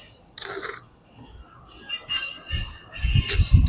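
Small birds chirping in short, scattered calls, with bursts of low rumble near the end.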